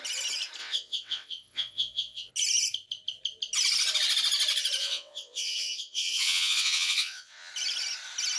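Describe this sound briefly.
Parrot chicks giving high-pitched begging calls while being hand-fed, in repeated bursts.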